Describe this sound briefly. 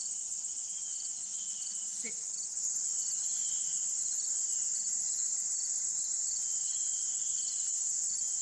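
Outdoor insect chorus.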